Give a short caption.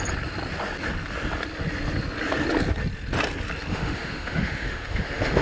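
Mountain bike riding down a dirt trail: tyres rumbling over dirt and rocks with a steady clatter of chain and frame, the loudness rising and falling with the terrain.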